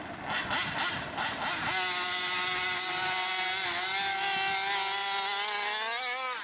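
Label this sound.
RC car engine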